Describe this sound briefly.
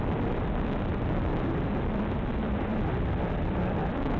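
FPV racing quadcopter's Cobra Gold Edition brushless motors and propellers whining, the pitch rising and falling with throttle, under a heavy steady hiss.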